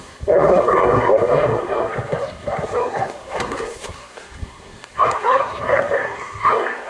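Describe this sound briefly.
Dogs barking and yipping in repeated short calls, mixed with people's voices.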